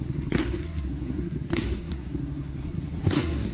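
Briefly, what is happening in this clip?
Royal Enfield Interceptor 650's air-cooled parallel-twin running through a custom Zard end-can exhaust, first at a steady idle.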